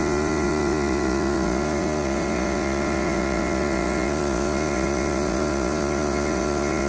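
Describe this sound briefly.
Husky 8-gallon air compressor's motor and pump running steadily, filling the empty tank with air.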